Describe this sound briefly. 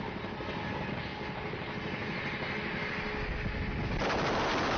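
Heavy wind rush on a microphone held out of the window of a fast-running Rajdhani Express passenger coach, mixed with the train's running noise.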